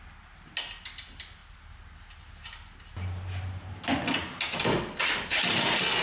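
Cordless drill-driver run in several short bursts against a riding mower's steel frame while a mounting bracket is fitted, the longest and loudest burst near the end. Before it come a few light metal clicks from handling parts.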